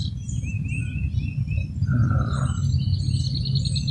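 Several wild birds calling: scattered short high chirps, one brief lower call about two seconds in, and a fast trill of repeated notes from just before three seconds on.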